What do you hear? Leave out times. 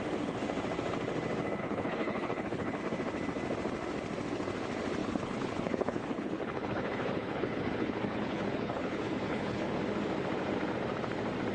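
Kamov Ka-32 coaxial-rotor helicopter flying overhead, its twin turboshaft engines and contra-rotating rotors making a steady, loud noise.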